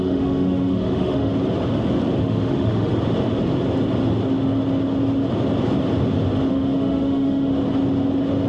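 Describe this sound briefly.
BMW 130i's 3.0-litre straight-six engine droning steadily, heard from inside the cabin at motorway speed over constant road and wind noise.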